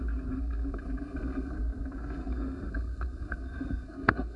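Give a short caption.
Steady low rumble of wind and motion on a moving action camera's microphone as it travels along a rough dirt trail, with scattered sharp knocks and rattles from bumps.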